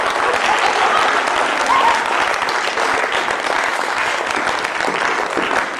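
Audience applauding steadily, dense clapping with a few voices calling out in it.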